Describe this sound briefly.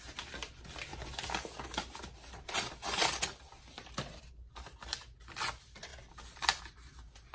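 Paper being handled and rustled, with scattered light taps and clicks.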